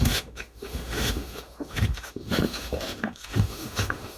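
Close-miked eating sounds: irregular wet mouth clicks and smacks of chewing, with chopsticks picking at food in a styrofoam takeout box.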